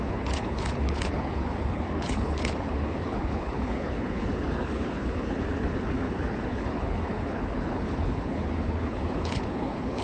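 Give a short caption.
Steady road traffic noise from busy multi-lane roads and bridge decks.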